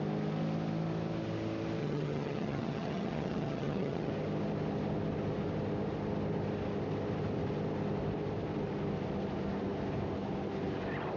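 Sea-Doo Explorer personal watercraft under way, its engine running at a steady pitch.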